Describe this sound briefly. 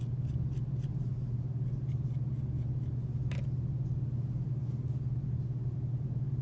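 A steady low hum throughout.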